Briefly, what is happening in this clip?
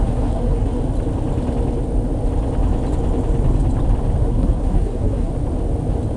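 Amtrak Texas Eagle passenger train running at speed, heard from on board: a steady low rumble of wheels on rail and running gear.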